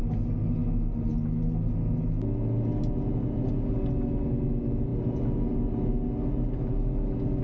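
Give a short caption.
JCB Hydradig wheeled excavator's diesel engine running steadily under load, heard from inside the cab.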